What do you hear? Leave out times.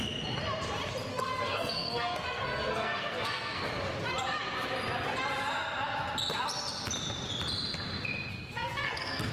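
A basketball bouncing on a wooden sports-hall floor during a game, mixed with players' voices and calls echoing in the large hall.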